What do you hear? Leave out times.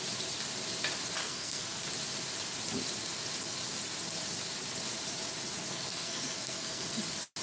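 Raw chicken pieces sizzling in hot oil in a stainless steel pan with garlic, spring onion and chili.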